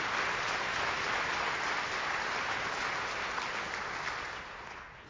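Audience applauding, with many hands clapping together; the applause fades away over the last second or so.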